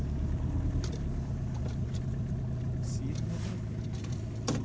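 Outboard motor running steadily, pushing the boat slowly across the water, with a short knock near the end.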